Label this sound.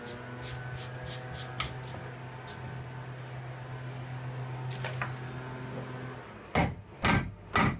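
hammer on anvil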